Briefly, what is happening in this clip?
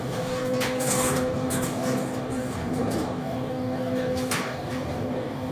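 Kone EcoDisc gearless traction elevator car riding up between floors.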